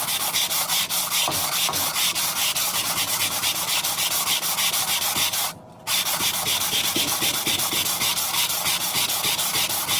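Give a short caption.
Coarse sandpaper taped to a flat plywood board, rubbed back and forth by hand across the aluminium deck of a Honda D16Y8 engine block.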